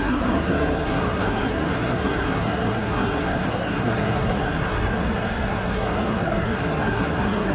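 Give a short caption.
Motorcycle engine running under way, with steady wind and road noise.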